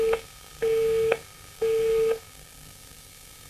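Telephone busy tone after a recorded phone message: three identical beeps, each about half a second long, one a second, marking the line hung up.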